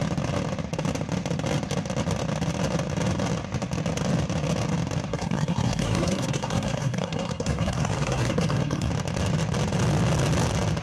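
A dense fireworks barrage: many shells and mines bursting in rapid succession, their bangs and crackles merging into one loud, continuous rumble.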